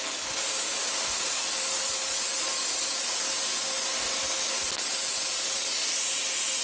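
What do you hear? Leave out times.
Gravity-feed paint spray gun hissing steadily as it sprays paint, with a faint steady tone under the hiss.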